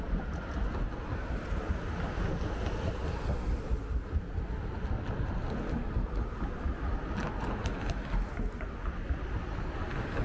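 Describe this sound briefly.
Steady city road traffic: a continuous low rumble and hiss of passing vehicles.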